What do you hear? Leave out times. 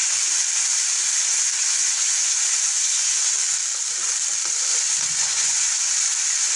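Ground masala gravy paste sizzling in hot oil in a kadhai, stirred and scraped with a spatula, with a steady high hiss.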